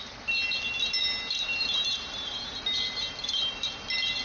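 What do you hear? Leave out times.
Chimes ringing continuously: a random cascade of many overlapping high, bell-like tones, with a steady hiss behind them.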